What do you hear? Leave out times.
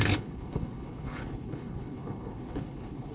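Laurastar steam iron station letting out steam.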